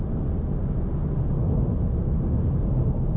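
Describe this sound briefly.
Steady low road rumble of a car travelling at freeway speed, tyre and engine noise.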